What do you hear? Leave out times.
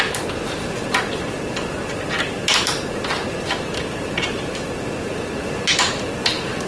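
Sharp clicks and taps from hand work on a Grizzly G4015 mill-drill head as it is tightened down during tramming.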